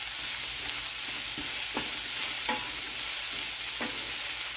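Chopped onion, carrot, cabbage and green peas sizzling in hot oil in a nonstick frying pan. A wooden spatula scrapes and knocks against the pan a few times as they are stirred.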